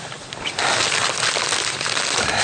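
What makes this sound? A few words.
canvas fabric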